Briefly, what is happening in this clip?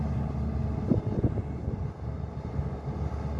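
SANY crawler excavator at work: its diesel engine runs steadily under load with a hydraulic whine.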